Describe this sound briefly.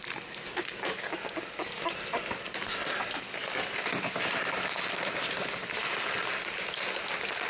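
Newborn Staffordshire bull terrier puppies squeaking in the litter.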